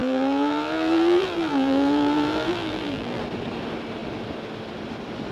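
Honda CBR600RR inline-four engine accelerating hard through the gears, its note climbing steeply, dropping slightly at an upshift about one and a half seconds in, climbing again and dropping at another shift near three seconds. It then settles into a steady cruise with wind rushing over the helmet microphone.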